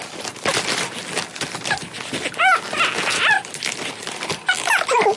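Young baby cooing and squealing in short high-pitched calls that rise and fall, two around the middle and several in quick succession near the end. Faint rustling of soft toys being gathered up comes earlier.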